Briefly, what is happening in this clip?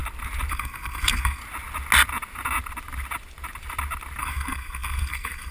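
Mountain bike ridden fast down a dirt singletrack, heard from a camera mounted on the bike.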